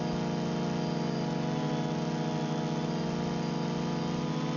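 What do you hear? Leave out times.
DJI Phantom 2 quadcopter's motors and propellers humming in flight, picked up by the onboard camera.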